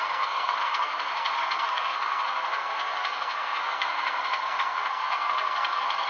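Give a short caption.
Recorded diesel engine sound from a DCC sound decoder in an OO gauge model locomotive, a steady drone through its small onboard speaker.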